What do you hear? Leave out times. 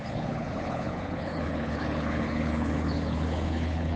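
Street traffic: cars driving past close by, a steady mix of engine hum and tyre noise.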